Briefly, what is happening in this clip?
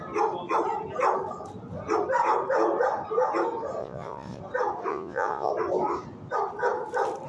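Many shelter dogs barking and yipping at once in a kennel block, a continuous overlapping din.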